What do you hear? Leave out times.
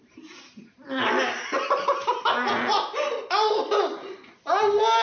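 Teenage boys laughing hard, with voices muffled and mumbling through mouths stuffed with marshmallows.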